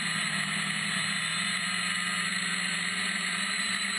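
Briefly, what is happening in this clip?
Multirotor drone's MT2206 brushless motors and propellers whining at a steady pitch while cruising, as picked up by its onboard camera.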